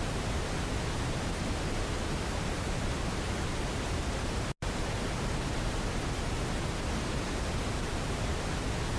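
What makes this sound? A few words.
pink noise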